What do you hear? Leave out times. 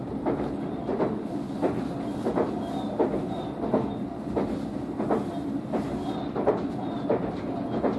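Tobu 500 series Revaty electric train running at speed, heard inside the passenger car: a steady low rumble with frequent sharp clicks of the wheels passing over rail joints.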